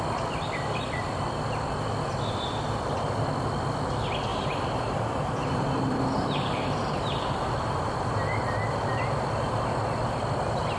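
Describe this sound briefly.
Outdoor ambience: scattered short bird chirps over a steady low rumble and a faint steady high-pitched tone.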